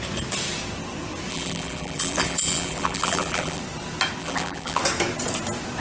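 Metal hand tools and small steel parts clinking against each other as they are moved about on a workbench: a handful of separate clinks, the sharpest and most ringing about two and a half seconds in.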